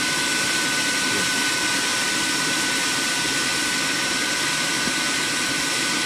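Homemade HHO burner heater running with its blower at full speed: a steady rush of air with a constant high whine.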